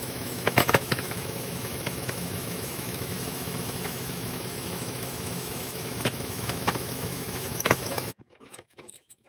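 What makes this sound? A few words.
head collar buckles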